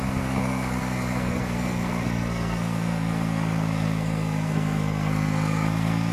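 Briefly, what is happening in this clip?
Yamaha Tracer motorcycle engine running steadily while the bike is ridden. Its note dips slightly.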